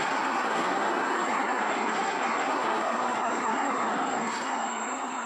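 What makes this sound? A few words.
ambient noise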